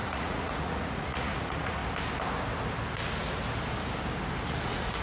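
Chalk writing on a chalkboard: a series of short sharp taps and clicks as letters are written, then a faint high scratch near the end as a long line is drawn, over a steady background noise.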